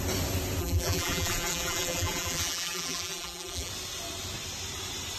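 Molded pulp forming press running, with a steady low hum and steam hissing from its heated molds; the hum drops away about two seconds in, leaving the hiss.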